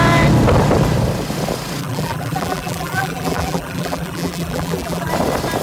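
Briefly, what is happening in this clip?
Motor tricycle riding along a road, its running noise mixed with wind buffeting the microphone.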